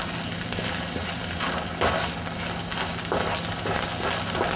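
Soaked glutinous rice frying in oil with garlic in a non-stick pan, a steady sizzle, as a wooden spatula stirs it, with a few light clicks of the spatula against the pan.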